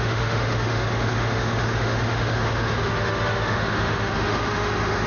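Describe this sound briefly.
Belarus 510 tractor's diesel engine running at a steady speed with a strong low hum, driving a wheat thresher. It holds the same loud, even note throughout.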